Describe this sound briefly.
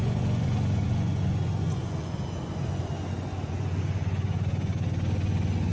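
Golf cart running along a paved path.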